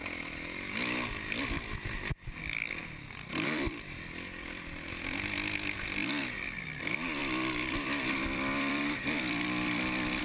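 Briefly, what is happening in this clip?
Dirt bike engine revving up and down with the throttle while riding over sand dunes, heard from a camera on the bike.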